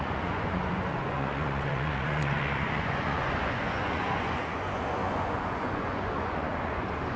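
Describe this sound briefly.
Approaching Amtrak GE P42DC diesel locomotive: a steady rumble of its engine and wheels on the rails, holding an even level throughout.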